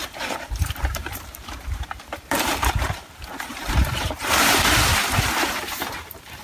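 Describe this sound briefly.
Large tree leaves being pulled off by hand: dry, crackly rustling comes in several bursts as the branches are worked, with a couple of sharp snaps of stems breaking.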